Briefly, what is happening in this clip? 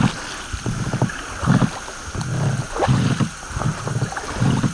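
Oars rowing an inflatable boat through a weedy channel.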